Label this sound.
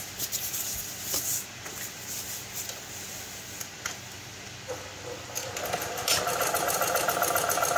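sewing machine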